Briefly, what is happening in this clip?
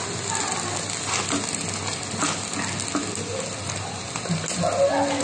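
Folded egg frying in oil on an iron tawa, sizzling steadily with scattered small pops of spattering oil. A metal spatula presses and shifts it on the pan.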